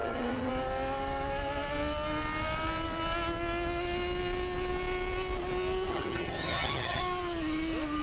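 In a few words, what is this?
motorcycle engine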